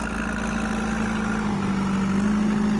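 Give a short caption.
Diesel engines of a tractor and a backhoe loader running.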